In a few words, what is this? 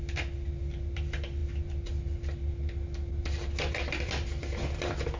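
paper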